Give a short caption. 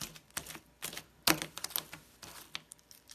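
Overly sticky pink slime being squished and pulled apart by hand, sticking and unsticking from the fingers and table with irregular wet pops and crackles.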